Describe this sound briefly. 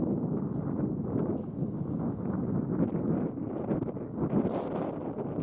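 Wind buffeting an outdoor microphone: a loud, uneven rumbling noise that surges and dips, with no engine note or horn standing out.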